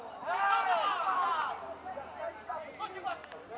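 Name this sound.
shouting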